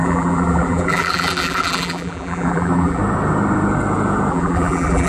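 JCB 3DX backhoe loader's diesel engine running steadily under load while the arm digs, with a brief louder grinding squeal from the bucket and digging arm about half a second in and another short one near the end.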